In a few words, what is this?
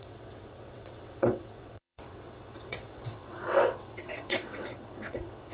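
glass jar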